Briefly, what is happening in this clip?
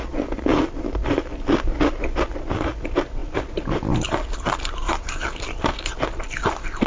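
Close-miked crunching and chewing of soft, powdery ice coated in matcha powder: bites breaking off and dense crackling as the ice is chewed.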